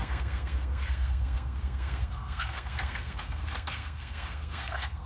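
Cloth rag rubbing and wiping over the metal back plate of a drum-type handbrake in short, irregular strokes, over a low steady hum.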